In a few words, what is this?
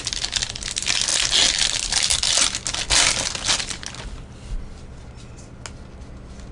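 pack wrapper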